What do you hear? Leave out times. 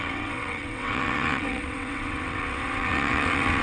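Suzuki DR-Z400 single-cylinder four-stroke dirt-bike engine pulling under way, its pitch rising and dropping again and again as the rider accelerates and shifts gears. Wind rushes steadily over the microphone.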